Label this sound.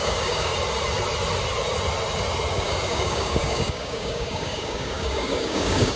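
freight train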